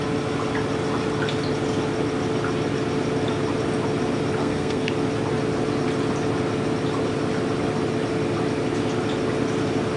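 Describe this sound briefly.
Reef aquarium filtration running: a steady pump hum under water trickling, with small scattered drips.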